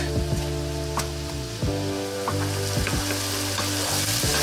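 Diced vegetables sautéing in melted butter in a frying pan over medium-high heat, sizzling steadily as a wooden spoon stirs them, with light scrapes and knocks of the spoon on the pan. The sizzle grows louder near the end.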